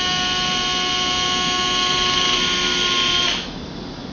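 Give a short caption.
Battery-powered surgical drill spinning a thin guide pin into the dog's pelvic bone.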